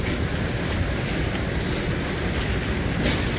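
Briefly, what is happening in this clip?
Steady rumble of wind on the microphone over the lapping water of an outdoor sea lion pool.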